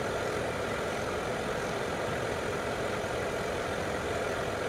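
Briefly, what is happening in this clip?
Vevor 5 kW diesel air heater running steadily on full power: an even whoosh of its blower fan and burner, with faint regular ticks of the fuel pump.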